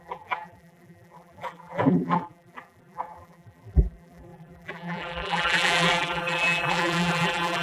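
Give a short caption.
A few light clicks and knocks.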